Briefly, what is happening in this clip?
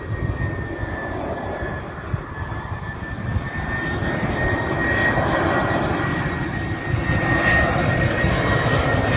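Airbus A320-214 jet airliner on landing approach flying low overhead, its CFM56 turbofan engines giving a high whine that slowly drops in pitch as it passes.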